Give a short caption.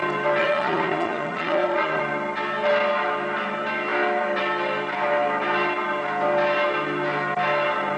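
Several church bells pealing together, a continuous mass of overlapping strikes with long ringing tones.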